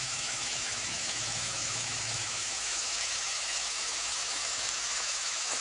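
Mutton seekh kababs sizzling steadily as they shallow-fry in hot oil on a nonstick pan.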